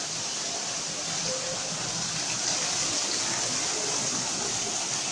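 Small artificial waterfall pouring steadily into a pond, an even rushing splash of falling water.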